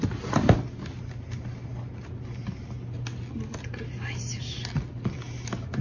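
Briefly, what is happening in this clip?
A cardboard gift box being handled and turned over on a wooden floor.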